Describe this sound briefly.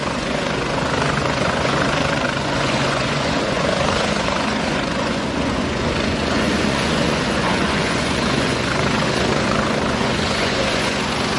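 Turbine helicopters running close by, steady rotor and turbine noise throughout.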